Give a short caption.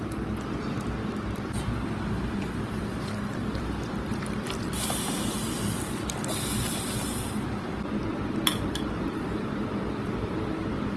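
Thick cream sauce and spaghetti stirred in a metal pot with a wooden spoon: wet squelching and sloshing over a steady background hum.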